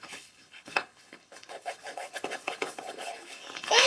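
Wax crayon scribbling on a paper worksheet and paper being handled: a run of small scratches and taps on the table, with one sharper tap about a second in.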